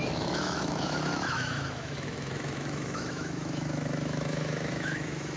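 A pack of quarter midget race cars running at racing speed, their small single-cylinder Briggs & Stratton Animal engines buzzing together. The sound swells as cars pass close about a second in, and again around four seconds.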